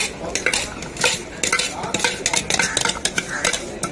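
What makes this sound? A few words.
spoon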